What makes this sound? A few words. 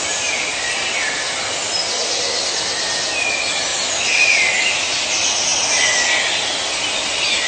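birds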